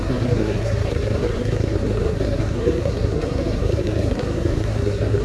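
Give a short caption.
Engine of a moving road vehicle running steadily at cruising pace, a low hum with rumbling road and wind noise.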